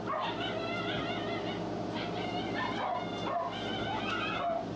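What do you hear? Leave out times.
A dog whining and yipping in high, wavering cries that come one after another.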